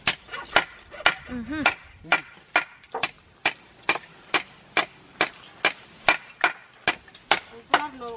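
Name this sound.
wood strikes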